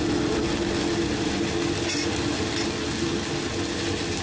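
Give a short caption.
Sliced beef, onions and mushrooms sizzling steadily on a hot grill pan, with a few light clicks of chopsticks and utensils.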